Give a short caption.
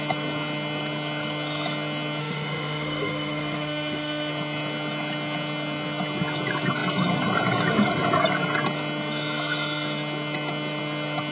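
Steady electrical hum made of several steady tones, the underwater camera's own running noise.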